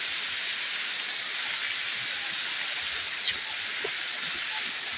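Steady, even high hiss of the tropical forest at night beside a river, with a faint click about three and a half seconds in.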